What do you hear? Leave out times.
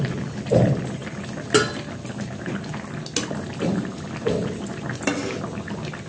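Fish curry bubbling in a steel kadai, with a few sharp clinks of a spatula against the pan.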